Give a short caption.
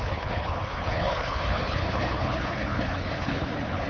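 Semi trucks driving past one after another close by, their diesel engines and tyres making a loud, steady rumble.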